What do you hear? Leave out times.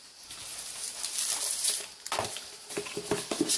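Hands handling a cardboard box and its inner tray: scattered light knocks and scrapes.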